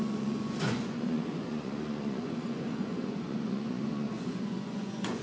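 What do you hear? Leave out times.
Rear-loading garbage truck's engine running steadily, its pitch rising briefly a few times, with repeated sharp knocks and clatters as plastic wheeled trash carts are tipped and banged against the hopper.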